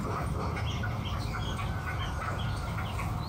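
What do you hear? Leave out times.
Small birds chirping and calling in many short, overlapping high notes, faint.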